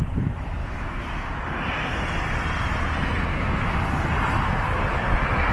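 Road traffic: a steady hiss of passing cars that grows louder from about one and a half seconds in, over a low rumble.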